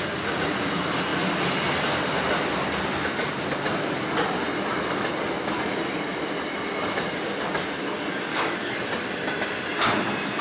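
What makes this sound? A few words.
freight train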